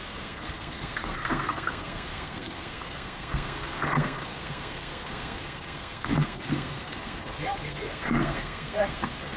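Kayak being paddled: four short knocks with a splash, about two seconds apart, as the paddle strokes.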